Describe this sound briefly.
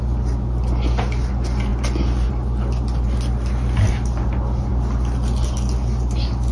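Scissors cutting a thin bamboo skewer: faint, scattered snips and clicks over a steady low room hum.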